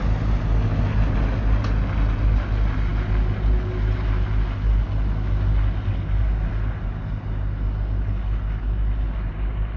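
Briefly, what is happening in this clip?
Wind rumbling on the microphone.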